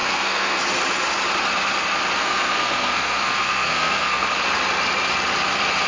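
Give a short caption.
Heavy diesel engines of John Deere tractors and a semi truck running steadily as the tractors push and pack corn silage on the pile.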